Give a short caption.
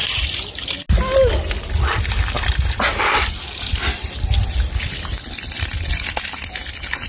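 Water from a garden hose running and splashing into muddy soil, a steady trickling splash throughout.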